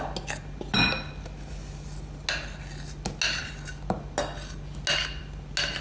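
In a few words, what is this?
spoon and bowl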